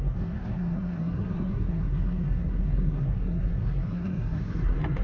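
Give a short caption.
JCB Fastrac 1125 tractor engine idling just after a cold start, with a horrible beat while the air brakes build pressure. It keeps idling steadily through a few cuts in the recording.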